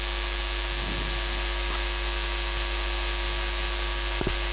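Steady low electrical hum with no speech, with a faint brief sound about a second in and a short tap near the end.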